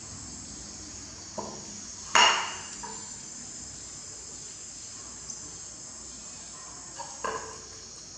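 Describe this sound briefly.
A plate knocking and scraping on a tiled floor as a young monkey shoves it about.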